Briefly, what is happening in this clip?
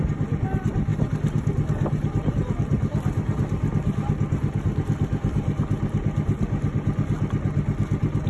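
A boat's engine running steadily at an even speed, with a fast, regular chugging pulse.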